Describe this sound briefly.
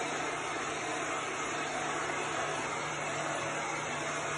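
Handheld electric heat gun running steadily, a rush of blown air over a constant low motor hum, drying fresh paint on a wooden sign.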